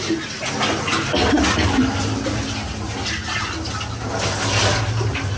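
Kitchen sounds: a sudden clatter of a utensil or pot about one and a half seconds in, then a few smaller knocks over a steady hiss.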